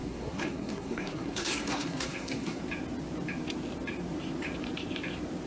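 Crinkly plastic bag being handled and shaken while dried onion flakes are tipped out into a measuring spoon: a run of small crackles and ticks, with a louder crackle about two seconds in, over a steady low hum.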